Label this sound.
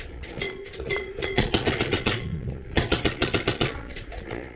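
clicks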